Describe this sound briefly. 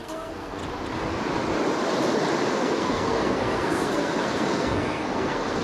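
Rushing creek water pouring through a riffle.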